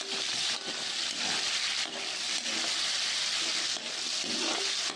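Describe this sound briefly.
Pork and garlic sizzling in hot oil while being sautéed, with a steady frying hiss.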